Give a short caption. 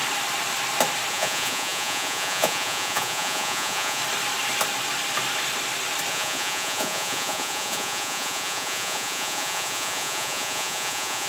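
Chicken pieces frying in a pan, a steady sizzling hiss as the water from the chicken cooks off.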